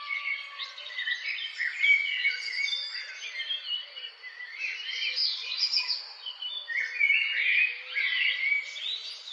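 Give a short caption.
Spring morning birdsong: many songbirds singing and chirping at once, their calls overlapping, with a lower rapid chattering call joining in for long stretches.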